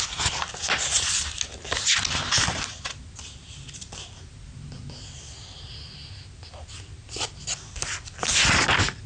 Sound effects > Objects / House appliances
Book page flipping 01
book, flip, magazine, page, paper, read, reading, sheet, turn, turn-page